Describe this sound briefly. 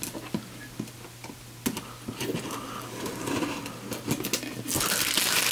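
Scissors cutting the plastic shrink wrap on a board game box, with scattered small clicks and rustles.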